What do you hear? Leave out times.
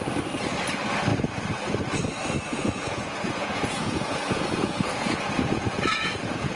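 Pedestal drill press running and drilling into cast aluminium motor end housings: a steady motor drone with the noise of the bit cutting metal, and a few short sharp knocks along the way.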